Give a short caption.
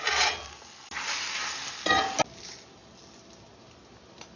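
Beaten eggs sizzling in a hot cast iron skillet, with a spatula scraping and stirring them in about four louder strokes.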